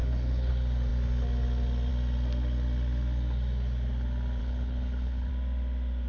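Compact mini excavator's diesel engine running steadily with a loud, even low drone, its tone shifting slightly now and then as the digging arm works.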